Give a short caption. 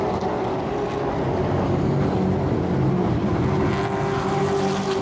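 A pack of short-track race trucks running at racing speed, their engines getting louder and softer as the field comes past and goes round the track.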